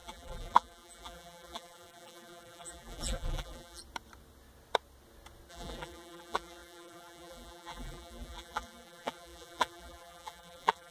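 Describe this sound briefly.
Male common blackbird pecking rolled oat flakes from a plastic feeding bowl.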